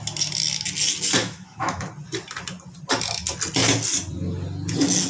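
Small plastic toy shark's internal mechanism ratcheting as it is worked by hand, a string of short irregular clicks with brief pauses.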